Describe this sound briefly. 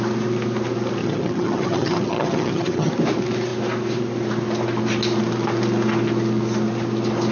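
Small dog scampering and playing on a fabric couch: scattered light taps and scuffles of paws and claws.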